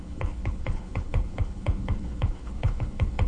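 A stylus tip tapping and clicking on a tablet's glass screen while handwriting a word: a faint run of light, quick clicks, several a second, with a low steady hum underneath.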